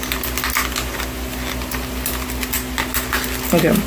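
Irregular light clicks and taps of small packaged items being handled, over a steady electrical hum.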